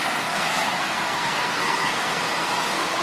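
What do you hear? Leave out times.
ET22 six-axle electric freight locomotive starting off and slowly pulling a coal train.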